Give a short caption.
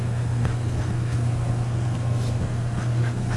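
A steady low hum.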